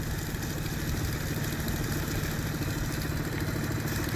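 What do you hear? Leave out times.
A small engine running steadily at idle, with water sloshing as a sieve of riverbed sludge is swirled in the river.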